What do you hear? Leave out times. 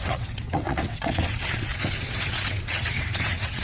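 Thin plastic bag crinkling and rustling in irregular handfuls as it is pulled off a small boxed jewelry case.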